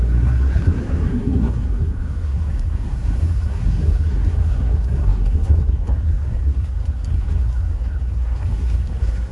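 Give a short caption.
Inside a safari 4x4 driving over a rough dirt track: a steady low rumble from the engine and tyres, with scattered knocks and rattles from the body.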